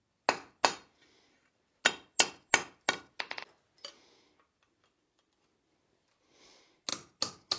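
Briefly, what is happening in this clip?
Hand hammer striking a hot, thin steel hinge strap on an anvil, rolling the hinge eye and closing it around a pin.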